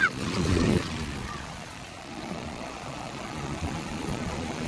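Sea surf washing in over shallow water at the shoreline, a steady rushing noise that swells to a louder low surge just before a second in, then settles.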